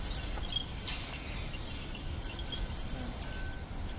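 Small brass bell on a decorated bull's neck garland jingling, in two spells of rapid ringing: one in about the first second and one near the end.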